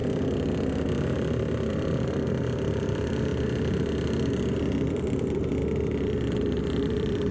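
Sportbike engine running steadily at low road speed, heard from on the bike itself.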